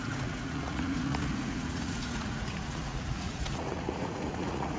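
Jeep Gladiator Rubicon driving along a leaf-covered dirt trail: a low, steady engine hum with the rolling noise of tyres over leaves and dirt. The sound changes about four seconds in.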